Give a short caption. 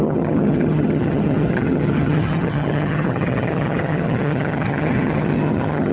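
Enduro motorcycle engine running under way on a dirt trail, mixed with rough noise from the ride.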